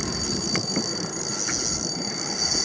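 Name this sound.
whine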